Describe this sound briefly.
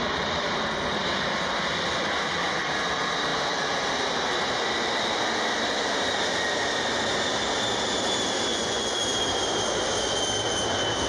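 Boeing B-52H Stratofortress's eight Pratt & Whitney TF33 turbofans at takeoff power as the bomber rolls down the runway.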